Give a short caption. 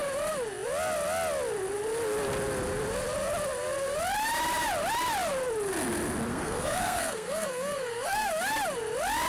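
Racing quadcopter's brushless motors and propellers whining through the onboard camera's microphone, the pitch rising and falling constantly with the throttle.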